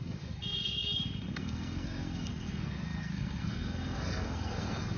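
Motor vehicle engine running, its pitch rising and falling twice, with a brief high horn beep about a second in.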